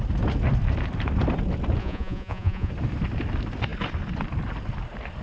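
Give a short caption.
Mountain bike riding over a rocky trail: wind buffeting the microphone and tyres rumbling over rock, with a few sharp knocks and rattles from the bike.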